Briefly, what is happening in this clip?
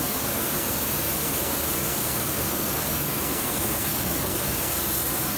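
Steady hiss of compressed air from a gravity-feed paint spray gun and its air supply while paint is sprayed, even and unbroken, with a faint low hum beneath.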